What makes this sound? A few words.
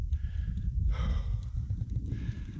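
breathing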